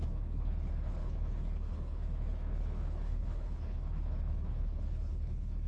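Scania R450 truck driving, heard from inside the cab: a steady low engine and road drone.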